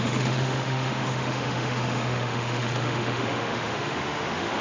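A car driving across the railroad grade crossing: a steady low drone of engine and tyres that fades out about three and a half seconds in, over a steady background hiss.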